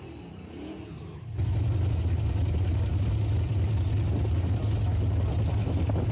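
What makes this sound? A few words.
car engine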